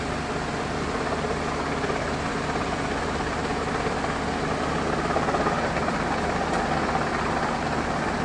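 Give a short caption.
Helicopter flying overhead.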